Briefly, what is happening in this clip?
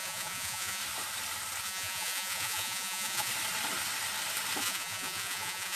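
Potato pieces in a spice paste frying in oil in a nonstick kadai: a steady sizzle, with a silicone spatula stirring through them.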